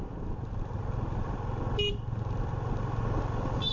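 Yamaha FZ25 motorcycle's single-cylinder engine running steadily at road speed, with wind noise. A short horn toot sounds about two seconds in, and another brief high sound comes near the end.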